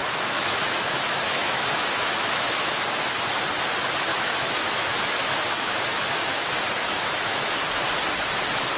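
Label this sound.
waterfall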